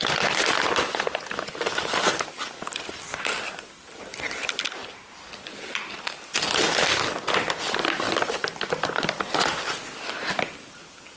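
A cat crunching and chewing its food, a bit loud, in two spells of dense crunching with scattered single crunches between.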